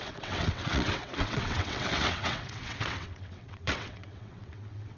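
Clear plastic shirt bag crinkling and rustling in uneven bursts as it is handled and opened, dying down after about three seconds, with one sharp click about four seconds in.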